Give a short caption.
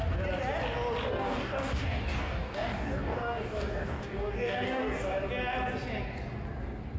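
Indistinct voices of people talking, echoing in a large indoor hall.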